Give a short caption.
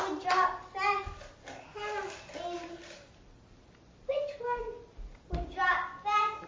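Young children's voices talking and calling out in short bursts.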